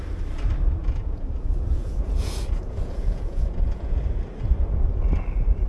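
Wind buffeting the microphone of a camera riding a chairlift, a steady uneven low rumble. There is a short hiss about two and a half seconds in.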